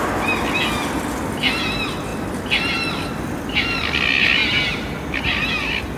Wedding, Berlin, Germany - Foxes playing!
Foxes make some pretty bloodcurdling sounds. These were out of sight down in the railway cutting, but attracted listeners nevertheless.